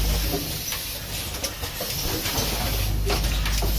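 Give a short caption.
Automatic rapid test kit assembly machine running.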